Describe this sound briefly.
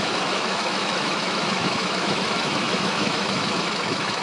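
Tobu 8000 series electric train's underfloor equipment running steadily with a low hum.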